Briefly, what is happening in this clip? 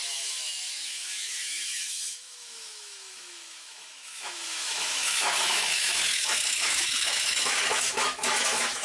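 Angle grinder cutting a sheet-metal truck fender in several bursts of varying length, with clatter from the fender being handled between cuts.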